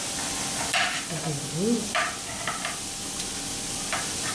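Squid tentacles sizzling on a tabletop electric grill, a steady hiss, with a few sharp clicks of metal utensils and chopsticks against the grill and plates.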